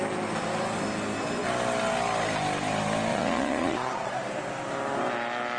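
Mazda RX-7 FD3S drift car's engine running at high revs, the pitch dipping and climbing back up about halfway through, with an abrupt change in the sound about two-thirds of the way in.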